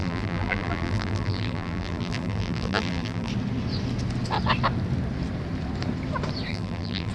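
A flock of young chickens clucking softly in short, scattered calls as they eat from a shared bowl. Quick taps of beaks pecking at the food run through it, over a steady low background rumble.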